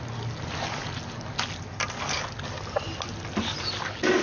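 Raw chicken pieces being kneaded by hand with a spice coating in an enamel bowl: irregular wet squelches and slaps, louder and closer together near the end.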